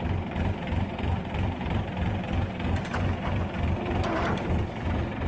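Tractor diesel engine idling, with an even low pulse about three times a second.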